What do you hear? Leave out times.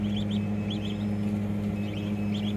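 Newly hatched ducklings peeping repeatedly in short, high chirps, over a steady low machine hum.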